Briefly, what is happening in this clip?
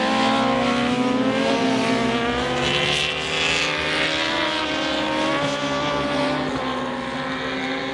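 Several racing motorcycles passing at speed, their engines overlapping, with the pitch falling and rising through gear changes, braking and acceleration.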